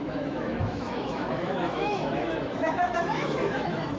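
Audience chatter: many voices talking over one another in a crowded room, with a brief louder voice about three seconds in.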